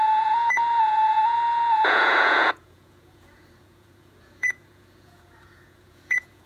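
Two-tone alarm received over MURS channel 5 (154.600 MHz) and heard through a RadioShack PRO-2055 scanner's speaker: a steady tone stepping back and forth between two close pitches a couple of times a second. The uploader suspects it is a weather alert from a school or other facility. About two seconds in it ends in a short burst of static as the transmission drops, and three short high beeps follow, the last two close together.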